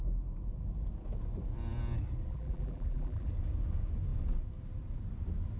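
Inside the cabin of a small Honda car driving on a wet road, a steady low rumble of road and engine noise. About two seconds in, a brief pitched sound lasting under a second rises over it.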